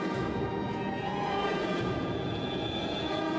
Antigua Guatemala, Guatemala - Maria procession